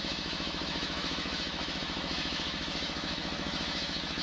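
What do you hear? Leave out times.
Stationary single-cylinder diesel engine running steadily under load, driving a large circular saw blade that rips lengthwise through a hard coconut palm log.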